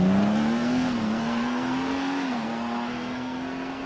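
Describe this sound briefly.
Honda Gold Wing's flat-six engine pulling away under acceleration, its pitch climbing.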